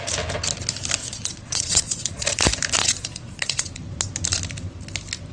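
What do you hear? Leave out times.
Foil wrapper of an NBA Hoops trading-card pack being torn open and crinkled by hand.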